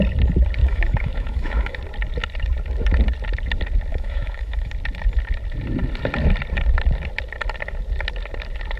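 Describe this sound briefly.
Underwater sound through a submerged action camera.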